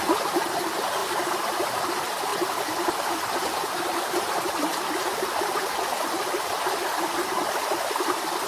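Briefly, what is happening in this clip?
Mountain stream cascading over rocks in small falls: a steady rush of running water.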